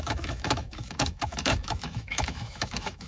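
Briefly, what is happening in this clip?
Hand screwdriver turning a screw into the plastic centre-console trim, with many small irregular clicks, taps and scrapes of the tool and plastic parts.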